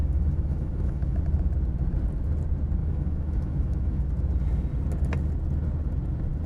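A few faint, scattered computer keyboard keystrokes over a steady low room hum, as a command line is edited.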